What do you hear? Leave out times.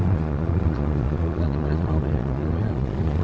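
Car cabin noise while driving.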